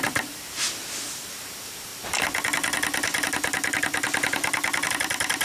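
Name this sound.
lens focus motor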